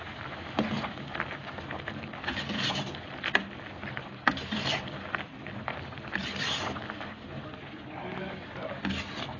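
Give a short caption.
Peanuts boiling hard in a pot of water on a gas burner: a steady bubbling with many small pops.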